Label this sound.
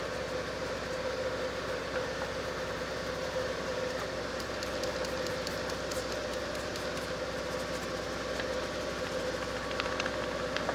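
air tool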